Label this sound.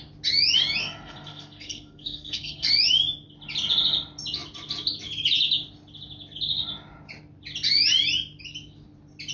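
finch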